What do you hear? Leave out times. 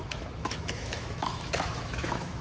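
Rubber handball slapped by hand and bouncing off the concrete wall and court during a rally.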